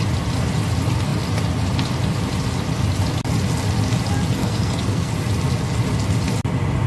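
Breaded chicken wings deep-frying in hot oil in a stainless steel wok: a steady crackling sizzle.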